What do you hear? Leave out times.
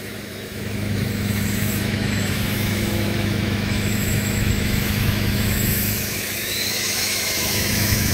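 Electric pusher motor and propeller of a ReadyMadeRC Anaconda RC plane taxiing across grass.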